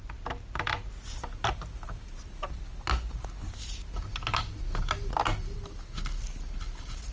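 Small sharp clicks and taps of metal parts on a painted metal model locomotive body as handrail knobs and a thin brass handrail wire are fitted by hand. The clicks are irregular, about six in all, the loudest about two and a half seconds in.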